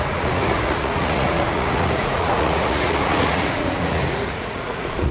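Double-deck intercity train passing a station platform at speed: a steady, loud rush of wheel and air noise that eases off slightly near the end as the last carriages go by.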